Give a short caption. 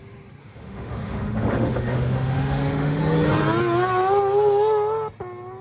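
A car engine accelerating as it passes close, its pitch climbing steadily and growing louder.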